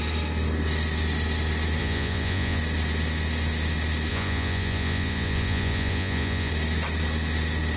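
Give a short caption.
Forestry mulcher head on a compact track loader running unloaded with its belt-drive cover open.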